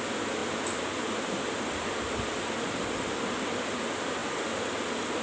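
Steady, even hiss of background room noise with no distinct events.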